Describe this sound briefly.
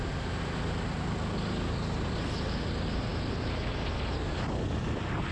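Sodi RT8 rental kart's 390cc single-cylinder four-stroke engine running hard through a lap, heard from onboard, its pitch rising and falling as the driver accelerates out of and slows into the corners, with wind rush on the microphone.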